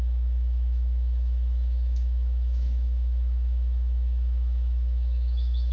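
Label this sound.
birds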